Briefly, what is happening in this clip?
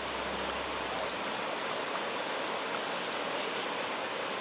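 River rapids: whitewater rushing steadily over rocks.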